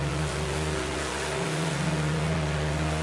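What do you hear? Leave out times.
Avant compact loader's engine running at a steady speed, with the steady hiss of its hydraulically driven carousel broom spinning and sweeping loose straw across the floor.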